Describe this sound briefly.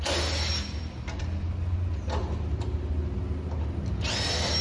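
Makita DTD149 (XDT04) 18V cordless impact driver driving screws into wooden boards.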